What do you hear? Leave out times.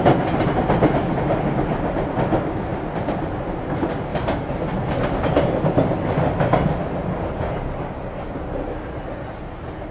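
MBTA subway train heard from inside the car while moving at speed: a steady rumble with wheels clacking over the rail joints.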